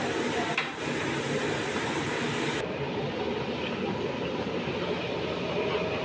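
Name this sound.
cooking pot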